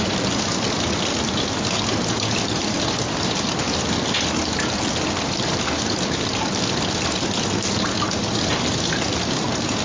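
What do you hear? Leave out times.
Steady rain falling: an even hiss with many separate drop ticks scattered through it.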